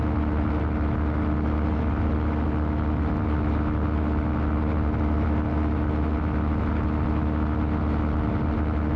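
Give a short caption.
Small aircraft engine and propeller running steadily at cruise, heard on board, with an even tone that does not change.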